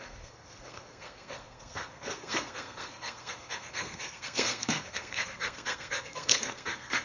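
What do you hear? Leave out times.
A kelpie panting fast and rhythmically, winded from play.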